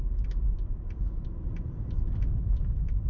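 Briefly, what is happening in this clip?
Mercedes-Benz C220 CDI on the move: a steady low rumble of road and tyre noise, dotted with frequent small irregular clicks and ticks.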